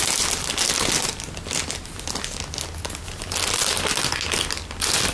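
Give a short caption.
Thin clear plastic bag crinkling in irregular bursts as hands open it and pull out a car-socket power cord and plug.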